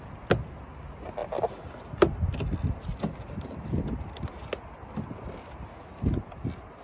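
Handling noises of plastic and rubber parts on a car door: a wing mirror being fitted against the door and the rubber window seal pulled back by a gloved hand. Scattered light knocks and rubs, with a sharp click under half a second in and a louder one about two seconds in, over a low wind rumble on the microphone.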